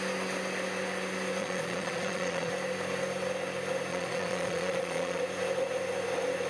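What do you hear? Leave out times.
Electric immersion (stick) blender running steadily in a glass jar, emulsifying sunflower oil and raw egg into mayonnaise.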